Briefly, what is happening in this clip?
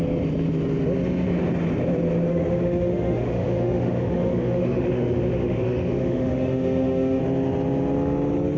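Sport motorcycle engine under way at speed, with wind rushing over the microphone. The engine note sags slowly and holds.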